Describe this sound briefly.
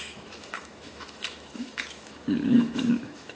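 Close-up eating sounds of braised pig and chicken feet: irregular wet mouth smacks, sucking and chewing.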